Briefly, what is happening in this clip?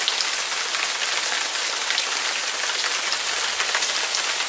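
Steady rain-like hiss with scattered faint ticks.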